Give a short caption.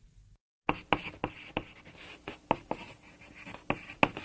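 Handwriting sounds: a writing tool scratching on a surface.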